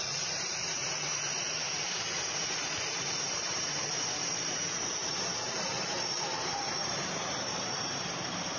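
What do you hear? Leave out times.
A refrigeration compressor used as a vacuum pump, running steadily with a hiss and a low hum as it pulls a vacuum on a refrigerator's sealed system.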